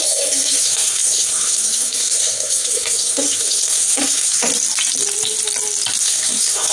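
Sliced shallots sizzling in hot oil in a nonstick frying pan, with a steady hiss and frequent crackles and pops, while a plastic slotted spatula stirs them.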